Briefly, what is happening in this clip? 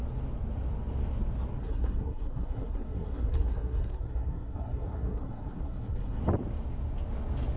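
VDL city bus driving, heard from the driver's cab.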